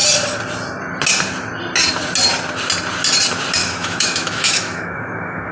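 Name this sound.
spatula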